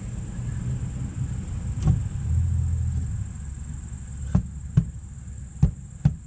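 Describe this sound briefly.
Handling noise from working a truck tire and split-ring wheel by hand.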